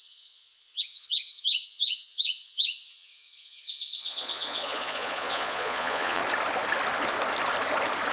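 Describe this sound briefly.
Songbirds singing in short, rapid high chirping phrases.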